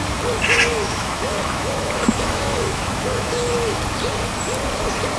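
Low, soft cooing notes repeating about twice a second, over the steady trickle of a garden bubble fountain. A short higher chirp comes about a second in, and a sharp tap a little past two seconds.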